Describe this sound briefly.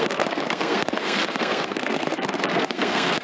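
Mascletà by Pirotecnia Ferrández: a dense, unbroken barrage of firecracker bangs.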